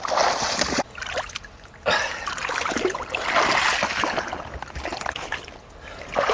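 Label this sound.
splashing water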